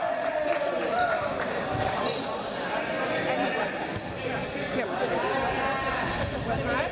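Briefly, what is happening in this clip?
Volleyball being played on a gymnasium court: the ball being struck and sneakers squeaking on the hardwood floor, with players and spectators talking, all echoing in the large hall.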